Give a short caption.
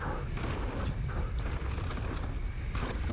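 Wind buffeting the helmet camera's microphone with a low rumble as a mountain bike descends a dirt forest trail. Tyres roll over dirt and leaves, and the chain and frame rattle over bumps in frequent short knocks.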